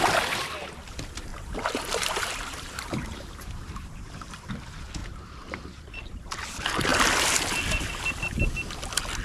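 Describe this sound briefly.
Wind buffeting the microphone and water splashing as a hooked mahi-mahi thrashes at the surface beside the boat, with two louder stretches of splashing.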